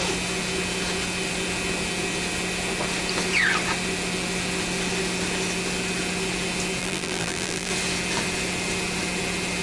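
A steady low electrical hum, with faint handling sounds of fingers and a blade on adhesive shading film laid over a comic page. One short squeak falls in pitch about three seconds in.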